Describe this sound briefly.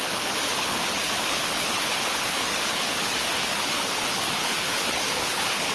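The Potomac River's Great Falls at high water: whitewater cascading over and through a rocky chute, a loud, steady rush.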